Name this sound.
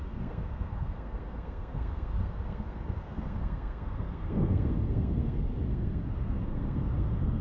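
wind noise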